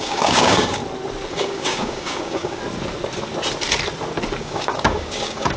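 Light kitchen handling sounds: a short rustling knock about half a second in, then a wooden spoon clicking and scraping against a Rival Crock-Pot's stoneware crock as onion slices and beef are pressed down into the juices near the end.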